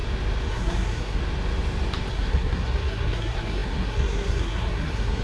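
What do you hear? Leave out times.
Steady low rumble with a constant, unchanging hum, like a running machine or motor.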